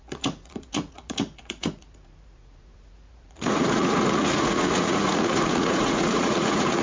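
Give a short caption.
Friden STW10 mechanical calculator: a quick run of key clicks as a number is keyed in.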